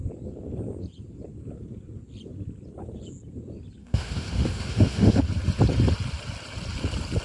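Wind buffeting the microphone: an uneven low rumble that abruptly grows louder about three and a half seconds in, with a steady hiss over stronger gusts.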